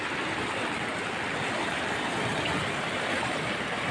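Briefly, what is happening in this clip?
Floodwater of heavy-rain runoff rushing and churning over fields and a road.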